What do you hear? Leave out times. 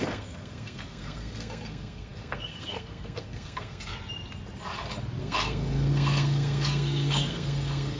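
Metal clicks and knocks of a water pump being fitted by hand to a mini tiller.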